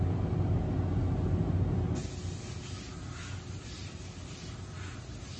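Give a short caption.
Steady low hum of shop machinery.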